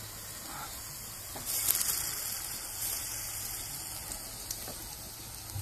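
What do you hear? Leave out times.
Batter fritters frying in hot oil in an iron wok.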